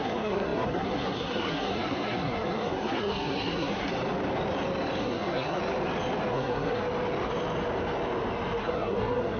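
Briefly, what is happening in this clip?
A New York City subway 7 train pulling out of an underground station, its cars rolling past with a loud steady rumble of wheels on rail. A sustained whine drifts slowly in pitch under the rumble.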